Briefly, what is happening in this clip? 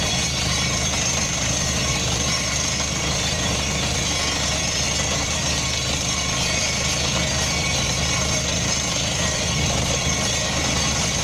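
Truck-mounted borehole drilling rig drilling a water well with compressed air. Its engine and compressor run steadily as air and rock dust blast out of the hole, with a strong high hiss over the din.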